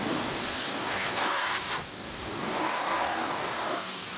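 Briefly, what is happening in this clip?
Pressure washer jet hissing and spattering off the plastic panels of an electric car's front trunk, over the steady hum of the washer's motor. The spray breaks off briefly a couple of times.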